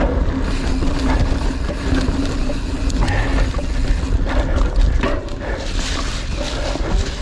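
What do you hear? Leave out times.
A mountain bike ridden fast along a forest trail, with wind buffeting the on-bike camera's microphone, tyre noise and the bike rattling and knocking over bumps.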